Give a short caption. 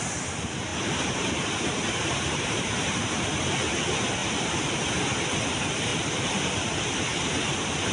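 Floodwater released through a dam's spillway gates rushing downstream as a churning white-water torrent: a loud, steady rush with no break.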